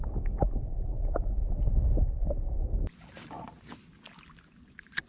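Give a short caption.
Creek water heard through a camera dipped underwater as a fish is released by hand.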